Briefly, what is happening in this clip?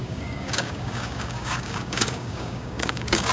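Groceries, glass jars among them, being handled and set down in a wire shopping cart: scattered knocks and clinks.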